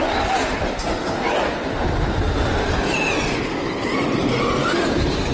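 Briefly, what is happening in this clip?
Traxxas X-Maxx electric RC monster truck running, its motor whine rising and falling with the throttle over rumbling tyre and wind noise.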